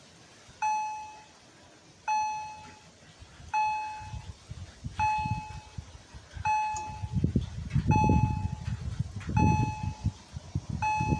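Level-crossing warning bell striking a single ding about every one and a half seconds, each ring fading out, signalling the crossing closing for an approaching train. A low, uneven rumble comes in about a third of the way through.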